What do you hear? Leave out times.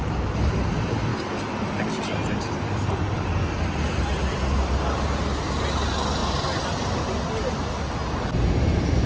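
Emergency vehicle siren in a fast yelp.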